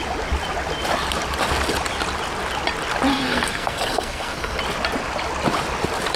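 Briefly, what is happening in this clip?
Steady rushing of flowing water, like a trickling stream, with scattered light clicks.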